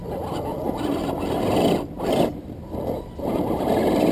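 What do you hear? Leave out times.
Axial SCX10 Honcho RC rock crawler's electric motor and geared drivetrain running under load as it climbs rock, with the throttle let off briefly several times.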